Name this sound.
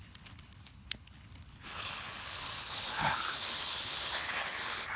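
smoke bomb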